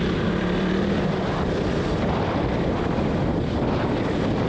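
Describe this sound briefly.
Motorcycle on the move: the engine runs steadily under a loud, constant rush of wind noise on the microphone.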